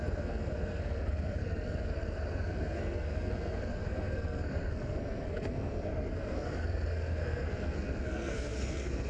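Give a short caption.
Honda CB500X parallel-twin motorcycle engine running at cruising speed, with steady wind rush and road noise over the camera.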